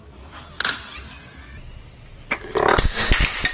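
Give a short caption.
A car tyre rolling over and crushing one object after another on concrete, each a burst of cracking and crunching with short silences between.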